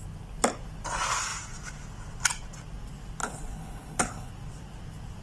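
A paintbrush clicking against the rims of small gouache paint jars four times, with a short rubbing swish of the brush in the paint about half a second in.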